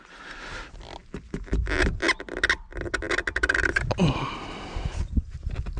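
Irregular scraping, creaking and squeaking with a few knocks as fuel-filter parts are handled and screwed together.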